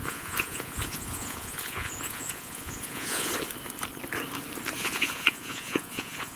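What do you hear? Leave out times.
Wooden spoon scraping and knocking in a wooden kuksa cup while food is scooped out, in irregular small clicks and knocks.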